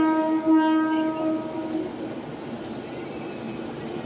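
Mumbai suburban electric local train's horn holding one long note as the train pulls in alongside the platform, cutting off about two seconds in. A thin, high, steady squeal follows for about a second over the rumble of the train.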